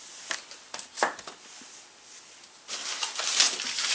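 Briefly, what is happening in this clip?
Handling and rustling of plastic wrapping and cardboard packaging as fireworks are taken out of a cardboard box.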